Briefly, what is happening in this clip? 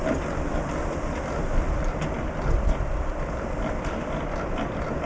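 Crank handwheel on a laboratory vacuum planetary mixer being turned by hand to move the mixing head along its lead screw: a steady rumbling noise with faint scattered ticks.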